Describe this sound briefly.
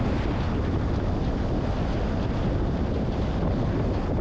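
Steady rushing wind and road noise of a car being driven, deep and unbroken.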